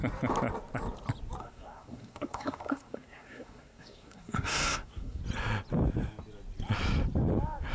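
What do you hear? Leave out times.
Indistinct voices around an outdoor football pitch, with calls and chatter at a distance, and a few louder, noisy bursts in between.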